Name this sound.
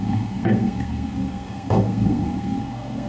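soldering iron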